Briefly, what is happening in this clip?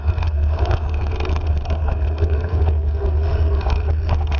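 Wind buffeting the microphone of a handlebar-mounted action camera as a mountain bike rides a dirt singletrack: a loud, steady low rumble, with frequent small rattles and clicks from the bike jolting over the trail.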